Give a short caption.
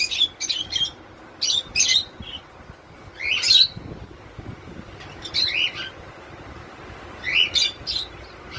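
Indian ringneck parrots chirping and squawking in short bouts, about five spread across the time, each a cluster of quick high rising calls.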